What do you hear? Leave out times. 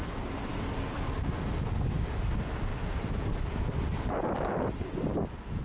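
City street traffic: a steady rumble of cars.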